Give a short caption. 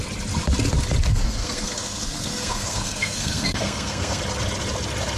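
Steady trickling, pouring water.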